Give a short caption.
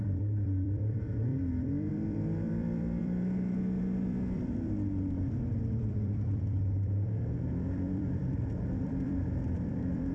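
Snowmobile engine running under way, its pitch rising and falling over and over as the throttle is opened and eased along the trail.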